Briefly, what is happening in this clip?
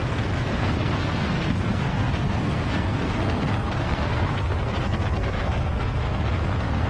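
Wind buffeting the microphone of a Zero FXE electric motorcycle ridden at road speed: a loud, steady whoosh, heaviest in the low end, with no engine note.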